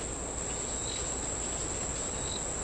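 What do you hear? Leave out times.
Insects droning steadily at a high pitch.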